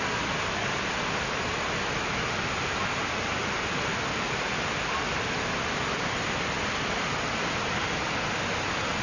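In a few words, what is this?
waterfall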